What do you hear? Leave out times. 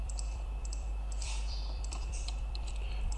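Computer mouse clicking, scattered light clicks over a steady low electrical hum.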